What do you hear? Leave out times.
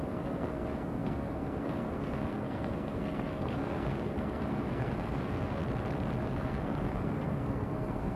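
Powered paraglider's engine and propeller running steadily in flight, a constant droning tone over a rush of noise.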